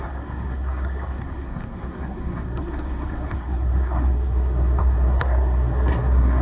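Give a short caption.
Outdoor waterside ambience.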